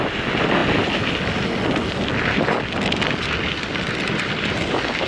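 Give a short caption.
Wind buffeting the camera microphone of a mountain bike riding fast along a dirt trail, a continuous rough rush with many small clicks and rattles from the tyres and bike over the gravel.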